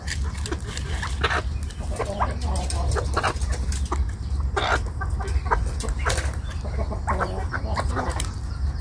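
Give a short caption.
Broody Old English Game bantam hens pecking feed pellets from a plastic bowl: many quick irregular clicks of beaks striking pellets and plastic, with clucking and a short call now and then.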